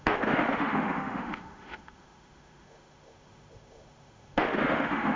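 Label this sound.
shotgun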